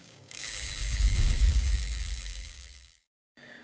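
A low rumble with a hiss over it, swelling to a peak about one and a half seconds in, then fading away to nothing by about three seconds in.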